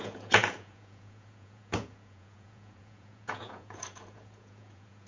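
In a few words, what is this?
magnetic toy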